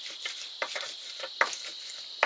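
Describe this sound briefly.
Stone roller knocking and grinding on a flat stone slab (Nepali silauto) as garlic and ginger are crushed into paste.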